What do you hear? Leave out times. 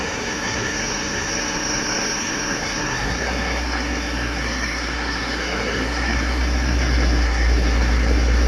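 Car engine and quad-pipe exhaust pulling under load on a rolling-road dyno.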